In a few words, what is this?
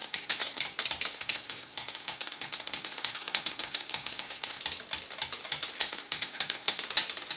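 whisk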